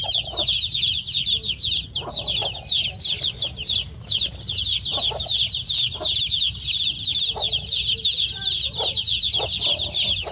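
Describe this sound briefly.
Many young chicks peeping without pause, a dense high chirping of overlapping short calls, with a few faint soft knocks beneath.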